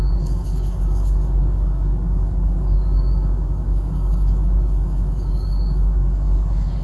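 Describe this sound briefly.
Steady low background hum of room tone, with three faint, short high-pitched chirps.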